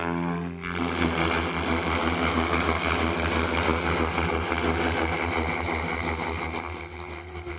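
OMPHOBBY M4 Max electric RC helicopter in flight: rapid rotor-blade chop under a steady high whine.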